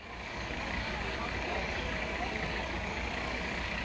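A coach bus's engine idling with a steady low rumble, with people's voices faintly in the background.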